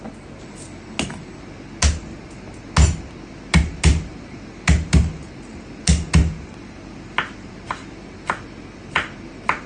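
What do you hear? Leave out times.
Irregular sharp clicks and knocks of hard objects being handled and set down on a counter.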